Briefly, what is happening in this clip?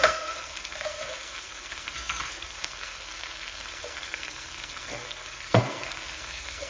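Oil sizzling steadily in a frying pan as sliced onions, garlic and thyme fry.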